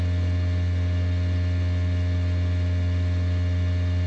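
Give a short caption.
Steady electrical hum of a running egg incubator, low and unchanging.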